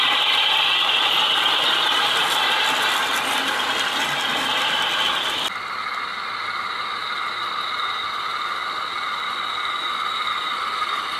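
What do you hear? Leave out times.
0 gauge model diesel freight train (a Class 47 on Speedlink wagons) running past on garden-railway track, its motor, gears and wheels whirring.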